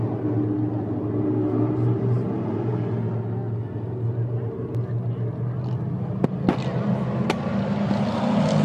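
Street stock race cars running laps on a dirt oval, their engines making a steady drone together, with a few sharp clicks about six to seven seconds in.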